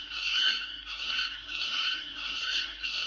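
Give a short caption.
Male peregrine falcon yelling.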